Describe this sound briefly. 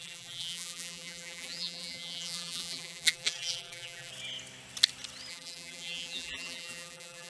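Grapevine branches being pruned: four sharp clicks spread over the span as dead canes are cut away. Birds chirp throughout.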